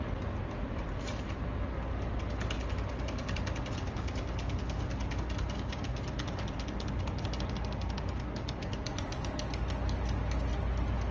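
White-bellied caique's claws clicking on a wooden tabletop as it walks and hops: a fast run of small ticks, getting denser in the second half, over a steady low hum.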